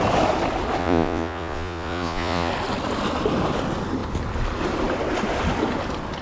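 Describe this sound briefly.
Columbia River water rushing, with wind buffeting the microphone.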